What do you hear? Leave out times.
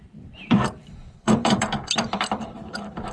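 Adjustable wrench on brass flare nuts at a mini-split outdoor unit's service valves: irregular metal clicks and clanks as the wrench is fitted, turned and repositioned to tighten the refrigerant line connections, with short pauses between.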